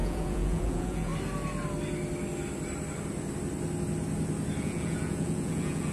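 The KRDI diesel railcar heard from inside the carriage as it runs along the line: a steady engine and drivetrain drone with several held tones, including a thin high whine, over a fast rough rumble from the running gear.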